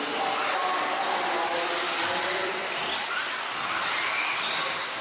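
Several 4WD 1/10 off-road RC buggies racing, their electric motors whining and rising and falling in pitch over and over as they accelerate and brake around the track.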